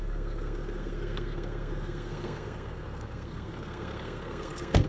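An engine running steadily: a low drone with a faint steady whine, and one sharp knock near the end.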